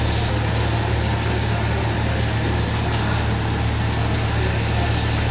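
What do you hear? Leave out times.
Gas wok burner running with a steady low rumble.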